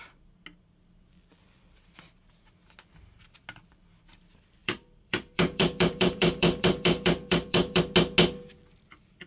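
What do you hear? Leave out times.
Small hammer tapping a steel pin punch to drive roll pins into a rifle's adjustable gas block.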